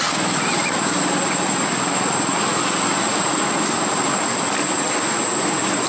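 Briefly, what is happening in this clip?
Insects chirring steadily in a continuous high-pitched drone.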